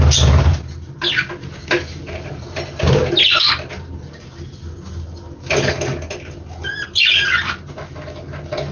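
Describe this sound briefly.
A flock of budgerigars chirping and squawking in short, scattered calls that slide in pitch, with wings flapping as birds fly between perches.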